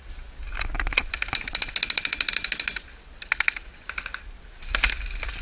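Rapid burst of full-auto airsoft gunfire, about ten shots a second for just over a second, followed by shorter bursts of a few shots and scattered single clicks of shots.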